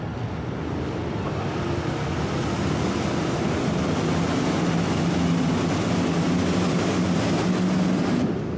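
Speedboat engine running at speed over open water, a steady drone with rushing spray that grows louder over several seconds as it nears, then drops away suddenly near the end.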